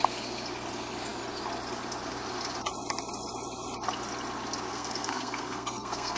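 Steady sound of a reef aquarium's circulating water, a constant trickle and splash over a low steady hum. A single sharp tick about a third of half a second in, with a few fainter drip-like ticks after it.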